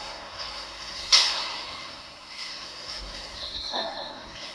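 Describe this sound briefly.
Lift car doors sliding open.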